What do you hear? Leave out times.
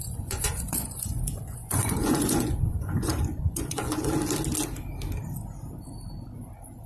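Slate pencils being snapped into short pieces by hand: irregular sharp clicks and snaps.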